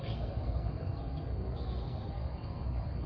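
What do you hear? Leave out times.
Outdoor night ambience.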